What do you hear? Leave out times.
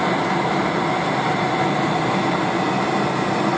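Steady cabin noise of a four-engine KLM Boeing 747 on approach.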